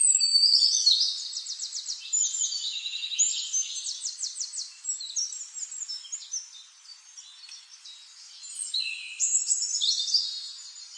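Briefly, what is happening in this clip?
Songbirds singing in long high-pitched phrases of rapid trills and chirps, with quieter gaps between the phrases.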